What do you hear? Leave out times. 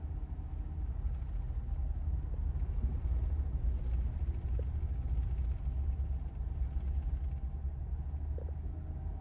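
Steady low rumble of road and engine noise inside a moving pickup truck's cab.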